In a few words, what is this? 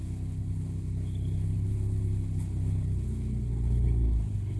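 car engine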